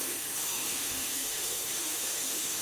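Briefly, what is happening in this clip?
Water from a newly installed single-lever basin faucet, turned on and running in a steady stream into the washbasin and over a hand.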